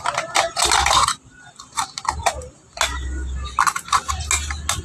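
Thin aluminium soda can crinkling and clicking as it is squeezed and its cut pieces are pressed together by hand: irregular clusters of sharp crackles, the busiest near the start and again about four seconds in.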